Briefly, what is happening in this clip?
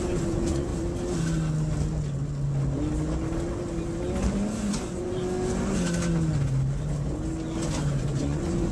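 VW Golf rally car heard from inside the cabin at stage pace on gravel. The engine revs rise and fall again and again through gear changes and lifts, over constant tyre and gravel noise with scattered stone clicks.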